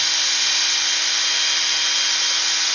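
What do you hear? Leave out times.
Cordless drill running at a constant speed with a 4 mm bit, boring a hole through a speargun handle. The motor whine starts at once and holds one steady pitch throughout.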